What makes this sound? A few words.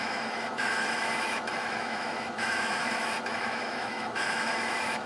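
floppy drive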